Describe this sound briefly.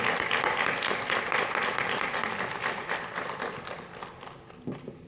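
Audience applause.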